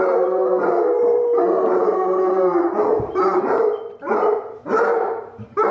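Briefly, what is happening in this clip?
Two basset hounds howling along with a man who howls with them, in long falling howls.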